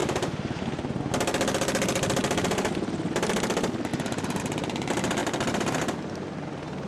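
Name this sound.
gunfire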